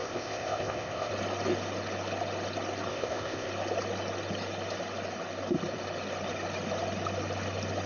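Creek water rushing over rocks and through a sluice box, over a steady low hum. There is a faint knock about one and a half seconds in and a sharp, louder knock about five and a half seconds in.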